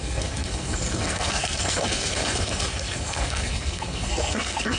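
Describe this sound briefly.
A flock of domestic ducks quacking over splashing water as they swim and bathe.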